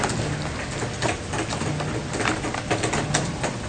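Classroom ambience of scattered, irregular clicks from students typing on laptop keyboards, with a page of a spiral-bound booklet being turned right at the start.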